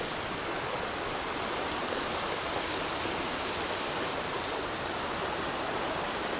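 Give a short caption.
Mountain creek babbling steadily over granite boulders in small cascades.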